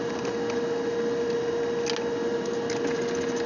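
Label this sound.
socket wrench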